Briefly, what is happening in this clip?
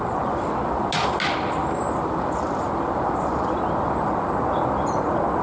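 Air Arms S410 pre-charged pneumatic air rifle firing one shot, a sharp crack.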